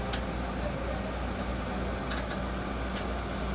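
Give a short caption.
Excavator's diesel engine running steadily under load as it lifts and swings a heavy load.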